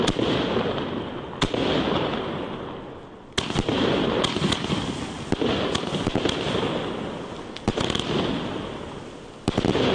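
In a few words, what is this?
firework battery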